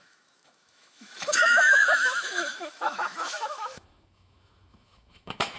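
A person yelling in a high, wavering voice, starting about a second in and cutting off abruptly after about two and a half seconds.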